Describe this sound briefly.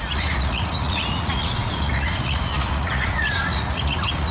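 Birds chirping and singing, many short calls and whistled glides, over a steady low rumble.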